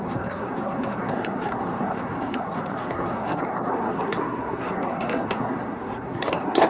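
Aviation tin snips cutting around the rolled edge of a steel spin-on oil filter can: a quiet, steady run of small clicks as the blades bite through the thin metal, with a couple of louder snips near the end.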